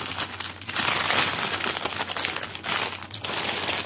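Clear plastic packaging crinkling as it is handled and pulled open, in irregular rustling spells with brief pauses between them.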